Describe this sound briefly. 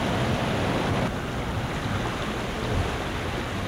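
Wind rumbling on the microphone, mixed with the wash of small sea waves against the shore.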